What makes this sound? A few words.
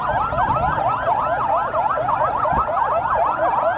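siren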